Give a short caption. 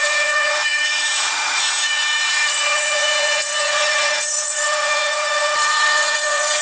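Makita compact trim router running at full speed with a steady high whine as its bit routs a mortise in pine, dropping to a lower, quieter hum for a moment before cutting again at a different pitch.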